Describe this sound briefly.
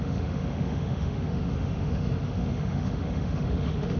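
Volvo 7900 Hybrid city bus on the move: a steady rumble of road and drivetrain noise.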